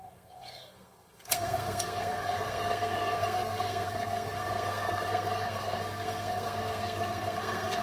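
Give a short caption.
Two sharp clicks from the controls.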